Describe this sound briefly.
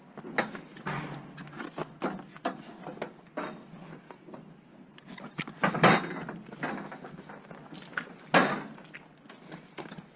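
Cattle moving in a metal crush on concrete: irregular knocks, hoof steps and clanks against the steel rails.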